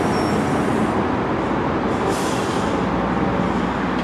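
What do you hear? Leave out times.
Shenzhen Metro Line 4 CSR Puzhen electric train creeping through its depot.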